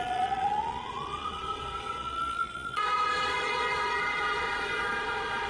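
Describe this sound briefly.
Many car horns sounding together in a sustained, held chorus, honked in protest against the junta.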